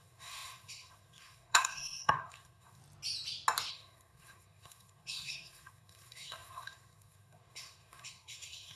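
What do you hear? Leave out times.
Metal spoon stirring chunks of marinated chicken in a glass bowl: irregular scrapes and clinks against the glass, with a few sharper knocks, as the chicken is mixed with tikka masala and oil.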